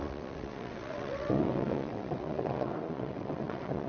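Tall water jets of a large outdoor fountain spraying up and falling back onto the lake: a steady rushing, rain-like hiss of water.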